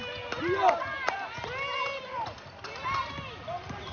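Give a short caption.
Basketballs bouncing on a hardwood gym floor.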